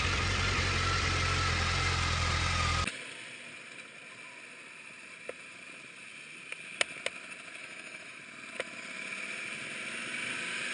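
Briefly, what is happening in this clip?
Motorcycle riding along a winding road, heard from a bike-mounted camera: a steady rush of wind and engine that grows louder and softer over time, with a few light clicks.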